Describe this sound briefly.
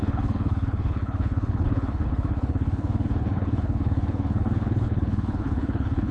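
Small vehicle engine running steadily at constant speed, with a fast, even firing beat.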